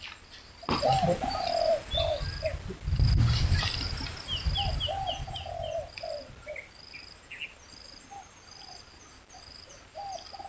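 Birds calling: runs of short whistled notes repeated in quick groups, with higher chirps over them and a quick series of falling chirps about four seconds in. A low thud about three seconds in is the loudest sound.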